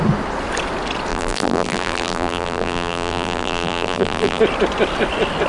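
River current running steadily around the legs of wading anglers. A single sharp click comes nearly one and a half seconds in, and a quick run of light ticks follows near the end.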